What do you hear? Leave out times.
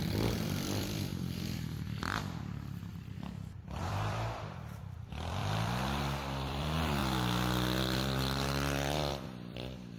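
Small dirt bike engine running and revving up and down, its pitch rising and falling with the throttle.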